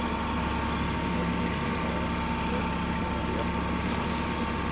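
Boat engine idling steadily: an even low hum with a steady higher whine above it.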